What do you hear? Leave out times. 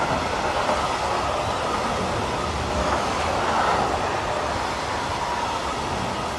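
Class 186 Traxx electric locomotive and a long, heavy container train passing close by: steady rumble and clatter of wagon wheels over the rail joints.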